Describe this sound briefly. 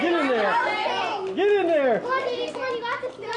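Several children's voices talking and calling out over one another, overlapping so that no words can be made out.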